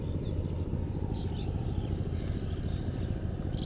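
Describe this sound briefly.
A motor drones steadily.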